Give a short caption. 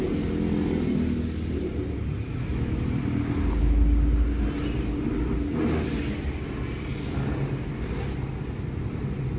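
BMW X5 E53 under way, engine and road noise heard from inside the cabin.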